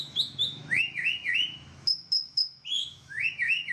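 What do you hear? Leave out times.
White-rumped shama singing loud, rapid phrases of short up-slurred whistles and chirps.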